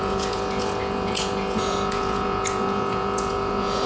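Eating by hand: a few short, sharp clicks and smacks over a steady electrical hum.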